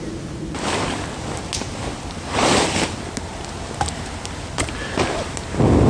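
Rustling and handling with a few sharp snaps or clicks, the loudest about two seconds in; near the end a steady hiss of rain comes in.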